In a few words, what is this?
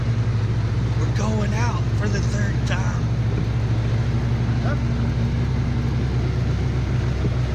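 UTV engine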